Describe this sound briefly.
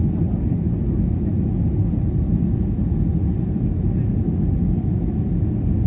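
Steady cabin noise inside an Airbus A320 descending on approach: an even, low roar of the engines and rushing air, with a faint steady tone above it.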